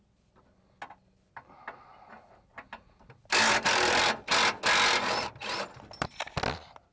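Ryobi 1/2-inch cordless impact wrench hammering in several loud bursts from about halfway through, loosening the bolts of a bumper mounting bracket. Light clicks and scraping from handling the tool come before it.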